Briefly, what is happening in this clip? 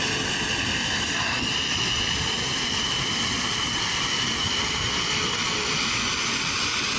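Suction fan of a small wall-climbing robot running at high speed, a steady jet-like whine.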